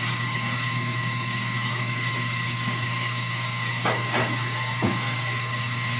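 Steady low hum with a steady high-pitched whine over it, and a few faint knocks about four to five seconds in.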